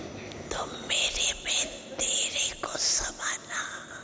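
An elderly woman speaking softly in a breathy, near-whispered voice. She speaks in several short phrases that begin about a second in.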